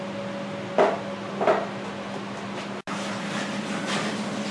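Knocks and taps of hands and a metal ring cutter working ravioli dough on a steel worktop: two sharp knocks about a second in, then softer taps. A steady electric hum of kitchen equipment runs underneath.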